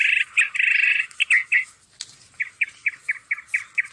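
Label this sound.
bird chirping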